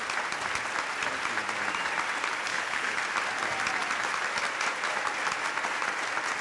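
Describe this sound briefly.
A large banquet crowd giving sustained applause, a steady dense patter of many hands clapping with no let-up.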